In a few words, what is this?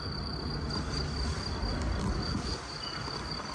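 cricket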